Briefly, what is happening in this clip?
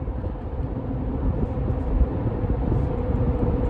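Steady low rumble of road and engine noise inside a moving car's cabin.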